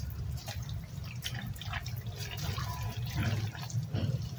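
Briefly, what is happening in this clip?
Raw beef tripe being rubbed and squeezed by hand over a basin of water.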